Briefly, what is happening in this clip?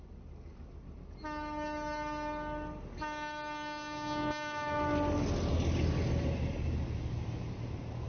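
Alco diesel locomotive sounding its horn in two long blasts, one right after the other, as it approaches. Its engine is loudest as it passes close by, and the coaches rumble on behind it, fading away.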